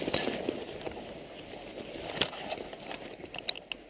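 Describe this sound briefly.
A paratrooper landing in snow, heard close up from a camera worn by the jumper.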